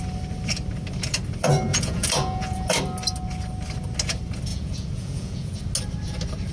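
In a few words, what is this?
tool handling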